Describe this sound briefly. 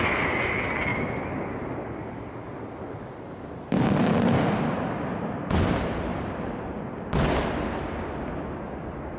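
Aerial firework shells bursting.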